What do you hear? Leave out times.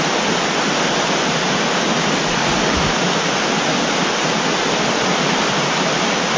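Steady rush of a fast mountain creek running over rocks and riffles.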